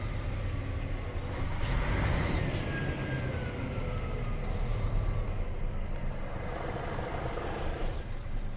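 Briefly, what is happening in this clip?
Scania R420 truck's diesel engine running as the truck rolls slowly, heard from the cab.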